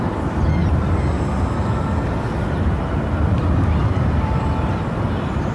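Outdoor city ambience: a steady low rumble of distant traffic, with a few faint bird calls over it.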